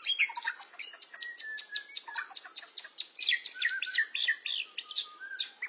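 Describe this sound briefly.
Caged white-rumped shamas (murai batu) singing: a dense, varied run of rapid whistles, chirps and quick rattling note strings, several birds overlapping.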